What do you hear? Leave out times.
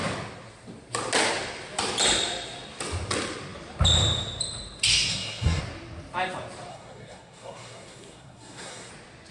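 Squash rally: the hard rubber ball struck by rackets and hitting the court walls and floor, a run of sharp, irregularly spaced impacts, with short high squeaks of shoes on the wooden floor.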